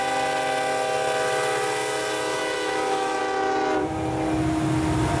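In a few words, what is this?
freight train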